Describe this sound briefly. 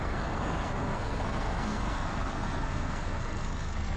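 City street traffic: steady road noise from passing vehicles.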